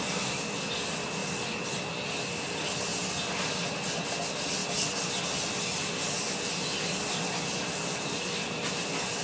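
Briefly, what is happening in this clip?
A cloth rag rubbing mineral oil into a maple and mahogany cutting board.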